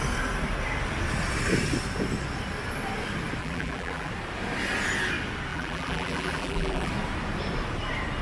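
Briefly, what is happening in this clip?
Street traffic: passing vehicles with a steady low engine rumble under a general street hum.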